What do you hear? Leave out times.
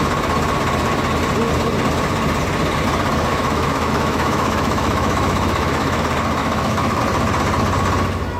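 Swaraj 744 XT tractor's three-cylinder diesel engine idling steadily.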